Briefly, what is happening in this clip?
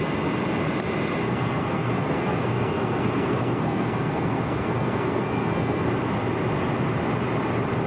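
Steady cabin noise inside a Boeing 747-400 airliner.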